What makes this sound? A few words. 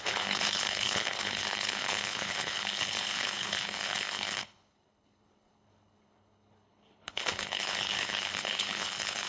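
welding arc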